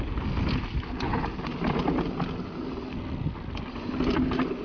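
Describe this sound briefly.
Mountain bike riding fast down a dirt forest trail: a steady rumble of wind on the microphone and tyres on dirt, broken by frequent sharp knocks and rattles from the bike over roots and stones.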